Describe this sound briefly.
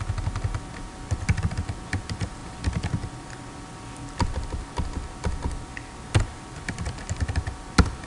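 Typing on a computer keyboard: bursts of rapid keystrokes separated by short pauses.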